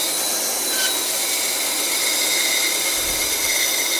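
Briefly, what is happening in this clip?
Small bandsaw cutting a wooden spoon blank: a steady hiss of the blade sawing through the wood over the faint whine of the running saw.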